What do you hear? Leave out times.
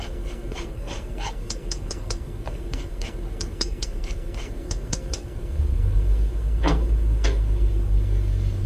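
Flour being sifted through a fine-mesh metal sieve.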